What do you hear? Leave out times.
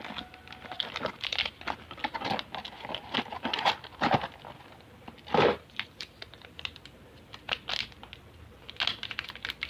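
Candy packaging being torn open and handled by hand.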